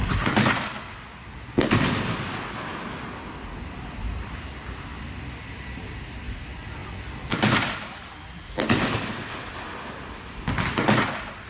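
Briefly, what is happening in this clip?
Consumer aerial firework cakes and shells firing and bursting.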